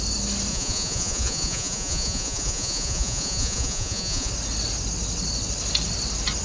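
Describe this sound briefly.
Crickets chirping faintly.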